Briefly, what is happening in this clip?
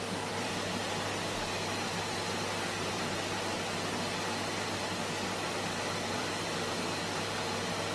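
Hetty HET 160 bagged cylinder vacuum cleaner running steadily: a constant motor-and-airflow noise with a high whine and a low hum.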